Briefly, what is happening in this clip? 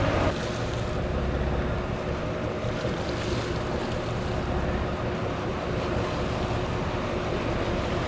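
Engines of rigid inflatable patrol boats running at speed on the water, a steady engine tone with water and wind noise.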